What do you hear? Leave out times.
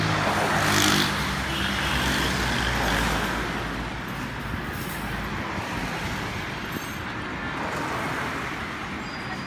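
Road traffic: a motor vehicle drives past close by.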